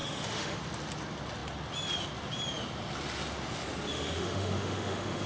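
Steady outdoor rumble with wind noise on the microphone, and a bird's short, falling chirps repeating in pairs about every two seconds.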